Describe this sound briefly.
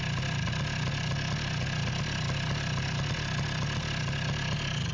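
Polaris Sportsman 90's 90cc two-stroke engine idling steadily, running on its cleaned and re-installed original Mikuni carburetor.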